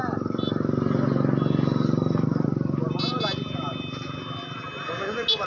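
A motorcycle engine passing close by, swelling to its loudest about one and a half seconds in and then fading, with people's voices around it and a few short high-pitched tones in the second half.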